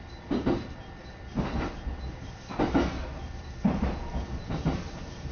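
Local electric train running along the track: the wheels clack over rail joints about once a second over a steady low rumble.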